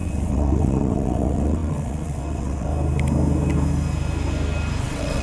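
Helicopter flying overhead: the rapid, even chop of the main rotor over a steady low engine drone.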